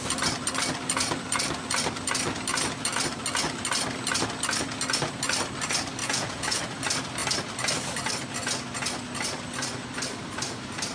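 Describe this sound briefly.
Folder gluer machine running while folding and gluing short boxes.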